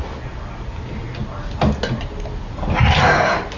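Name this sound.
pull-up bar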